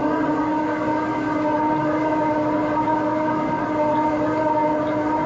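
Double-cut knurl wheel rolling into the face of a large metal plate spinning in a Haas SL-40 CNC lathe, giving a loud, steady ringing drone of several held tones.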